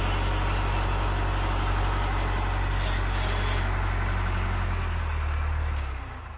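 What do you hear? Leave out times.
Massey Ferguson 50E backhoe's Perkins diesel engine running, its note stepping up and down several times.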